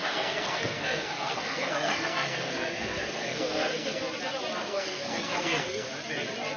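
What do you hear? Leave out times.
Indistinct chatter of several people talking at once in a room, with no clear words standing out.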